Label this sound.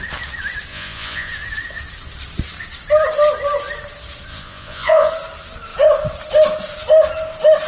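dog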